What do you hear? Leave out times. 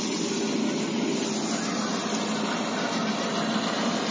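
Diesel farm machinery engine running steadily, a constant hum with a broad rushing noise over it.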